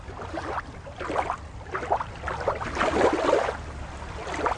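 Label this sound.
water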